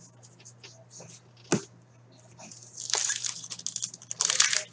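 A foil trading-card pack being torn open, crinkling and ripping in a run of noisy bursts that begin about three seconds in. Before that come two sharp clicks of cards being handled.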